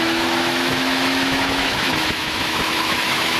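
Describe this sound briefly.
2007 Yamaha FZ6N's inline-four, fitted with a Leo Vince exhaust, running at high revs under steady throttle.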